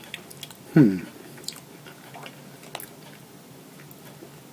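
A person chewing a gummy jelly baby sweet: faint, scattered mouth clicks throughout, with one short voiced murmur falling in pitch about half a second in.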